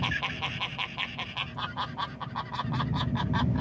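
A man laughing hard in a long, unbroken run of rapid laugh pulses, several a second, with the low rumble of the car's road noise underneath.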